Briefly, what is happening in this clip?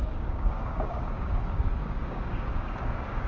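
Heavy tractor unit's diesel engine running at low revs as it slowly tows a lowboy trailer loaded with a railcar. A steady low rumble.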